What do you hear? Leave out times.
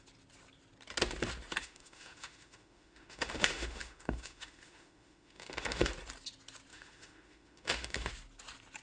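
A deck of tarot cards being shuffled by hand.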